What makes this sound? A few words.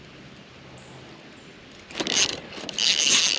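birds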